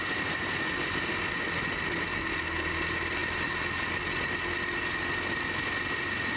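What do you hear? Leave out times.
Racing kart's small engine running continuously at race pace, heard close up from the kart itself: a loud, steady drone whose pitch wavers slightly as it goes.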